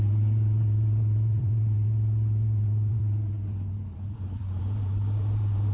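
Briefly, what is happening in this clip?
Turbocharged squarebody Chevrolet pickup's engine droning at highway cruising speed, heard from inside the cab.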